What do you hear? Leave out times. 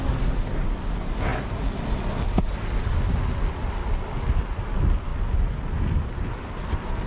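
Steady rumble of wind on the microphone and bike tyres rolling over the planks of a wooden bridge deck.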